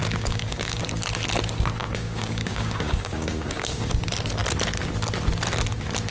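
Small clear plastic zip-lock parts bag crinkling in the fingers as it is handled and opened, with irregular sharp crackles throughout.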